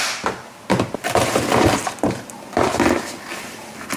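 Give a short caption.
Plastic lunch-box lids being put on and their latch clips snapped shut: a run of sharp clicks and knocks.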